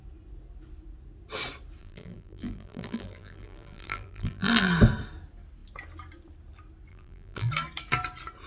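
Handling an insulated water bottle: a few light clicks and knocks from the lid, a short sigh with a falling pitch about four and a half seconds in, and a quick run of clicks near the end as the bottle comes up to drink.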